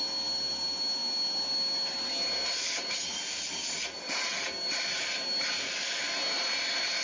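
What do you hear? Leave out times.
Vacuum cleaner running at full speed, a loud rush of air with a steady high whine, as its nozzle sucks loose buffed rubber bits out of the inside of a motorcycle tyre.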